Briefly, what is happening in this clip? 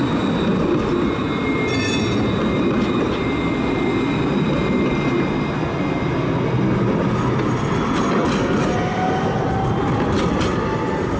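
Eurotram low-floor electric trams running on street track: wheels rolling on the rails, with the traction motor's whine falling in pitch as one tram slows.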